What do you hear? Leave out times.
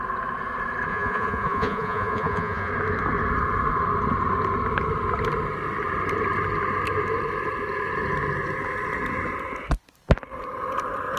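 HammerHead electric pool vacuum running underwater, a steady motor hum with a couple of high whining tones over a low rumble, muffled as if heard through water.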